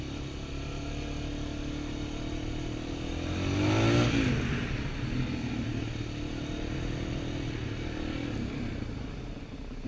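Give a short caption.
Suzuki DR-Z400SM's single-cylinder four-stroke engine running under changing throttle through tight corners, revs rising and falling.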